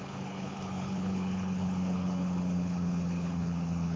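Motorcycle engine running at a steady cruising speed as it is ridden, heard close up from the handlebars with road and wind noise, getting a little louder about a second in.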